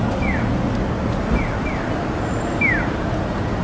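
Bird chirping in short, sharply falling calls at irregular intervals, the loudest a little past the middle, over a steady hum of street traffic.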